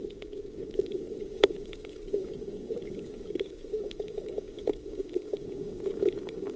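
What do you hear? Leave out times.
Muffled underwater sound picked up by a camera below the surface while snorkelling on a coral reef: a steady low rushing with scattered sharp clicks and crackles.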